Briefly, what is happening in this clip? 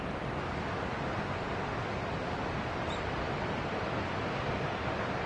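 Senpiro Falls waterfall's steady rush, an even hiss of falling water, with a few faint bird chirps scattered through it.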